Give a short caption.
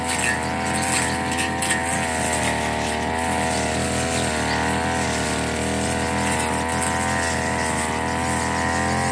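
Backpack brush cutter's small petrol engine running steadily at cutting speed, its pitch rising and dipping slightly as the cutting head works through tall grass and weeds.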